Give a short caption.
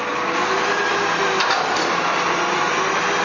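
Iveco front-lift garbage truck working its lifting arms: the engine revs up and down several times to drive the hydraulics, over a steady whine.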